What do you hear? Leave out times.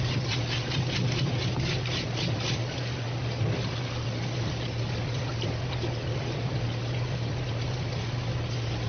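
Spray tap running water over a rock bream's head and pieces on a plastic cutting board.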